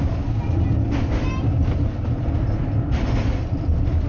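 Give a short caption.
Tram running along street track, heard from inside the car: a steady low rumble of wheels on rail.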